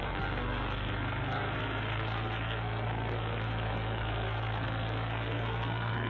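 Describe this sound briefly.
1987 BMW R80RT's air-cooled flat-twin boxer engine running on the road, heard close up from the engine bar, with steady wind noise.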